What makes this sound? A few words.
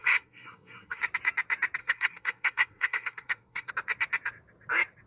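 duck call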